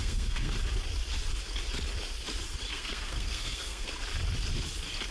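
Wind buffeting the microphone in a low, steady rumble, with scattered soft knocks.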